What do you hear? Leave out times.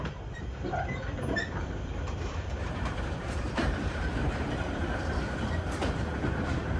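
Steam train under way: a steady rumble from the running train, with repeated clacks of the wheels over the rail joints.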